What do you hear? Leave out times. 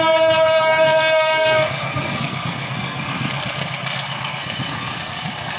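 Diesel locomotive of a passing passenger train sounding its horn.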